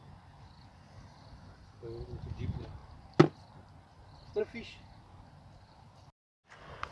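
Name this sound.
knock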